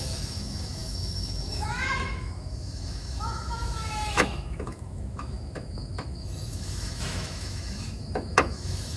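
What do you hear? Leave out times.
Hot soldering iron held on a damp radiator seam: faint sizzling and bubbling as water trapped in the seam boils at the tip, with three light ticks spread through.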